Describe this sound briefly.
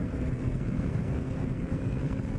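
Yamaha MT-09 Tracer's three-cylinder engine pulling steadily at highway speed.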